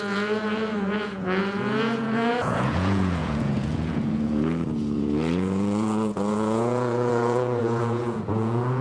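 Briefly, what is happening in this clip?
Autocross race car engines revving hard through the gears, their pitch climbing and dropping again and again at each gear change and lift for the bends.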